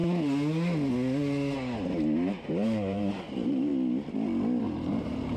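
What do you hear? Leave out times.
Off-road dirt bike engines running at low revs with repeated throttle blips, as the bikes pick their way over roots, rocks and logs, with clattering from the bikes' chassis and suspension over the rough ground.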